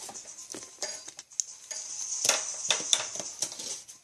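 Metal clinks and knocks as a homebuilt MOSFET amplifier's metal case is handled and turned over, with a cluster of clinks a little past halfway.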